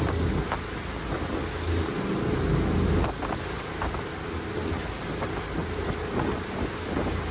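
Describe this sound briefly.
Power boat motor running steadily at cruising speed, a low hum with rushing water against the hull and wind buffeting the microphone in uneven gusts.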